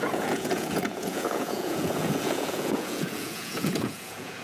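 An alpine slide sled scraping and rumbling along the concrete track, with a few sharp knocks. The rumble drops away suddenly about four seconds in.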